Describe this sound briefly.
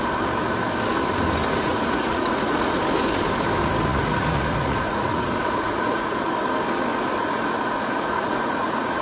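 Drill press motor running steadily while its bit cuts into a white plastic block held in a vise, with a steady whine.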